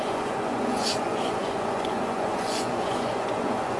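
Sewer inspection camera's push cable being fed through the cleanout into the line: a steady rushing noise with a few brief scraping rubs as the cable slides.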